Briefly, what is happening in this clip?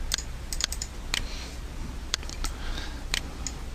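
About a dozen irregular, sharp clicks of a computer mouse and keyboard being worked, over a faint steady low hum.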